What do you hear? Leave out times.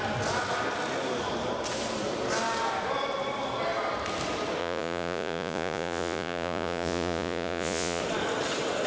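Several overlapping voices calling out in a large echoing hall, with occasional thuds of fighters grappling on the ring mat.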